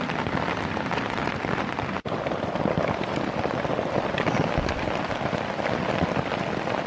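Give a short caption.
Steady rain falling, a dense patter with many separate drop ticks.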